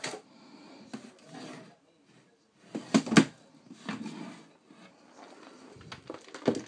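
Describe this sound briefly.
Irregular knocks, clicks and clatter of containers and cupboard contents being handled in a kitchen cupboard.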